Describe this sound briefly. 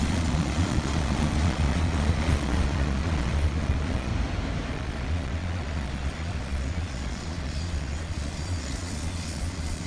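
CSX freight train of enclosed autorack cars rolling past close by: a steady, loud rumble of steel wheels on the rails.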